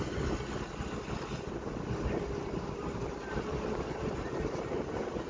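Wind buffeting the microphone over the steady rumble of a moving vehicle, with a faint steady hum underneath.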